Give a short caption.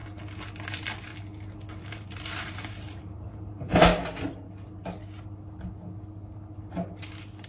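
Husk of a bamboo shoot being peeled off by hand: a run of small crackling, tearing clicks as the layers come away.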